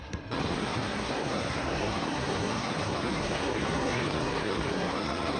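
Fast mountain river rushing past: a steady, even rush of churning water that comes in suddenly just under half a second in, after a quieter stretch.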